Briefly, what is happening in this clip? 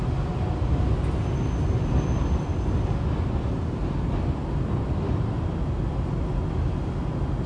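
Hiroden 5100-series low-floor articulated tram running along street track, heard from inside the car: a steady low rumble of wheels and traction equipment at an even speed.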